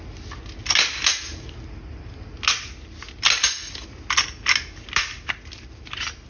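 Glock 17 pistol's slide and frame clicking and clacking as the slide is fitted back onto the frame by hand: a series of about nine sharp clicks, some in quick pairs.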